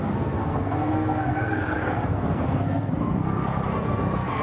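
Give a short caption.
Motorcycle engine running in slow city traffic, its pitch rising and falling as the throttle opens and closes, over a steady low rumble.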